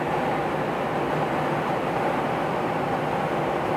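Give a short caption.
Steady cabin noise of a jet airliner in cruise: an even drone of engines and airflow.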